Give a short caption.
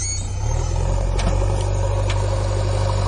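JCB backhoe loader's diesel engine running under load, its pitch and level rising and falling as the front loader bucket digs in and tips soil, with a few brief knocks.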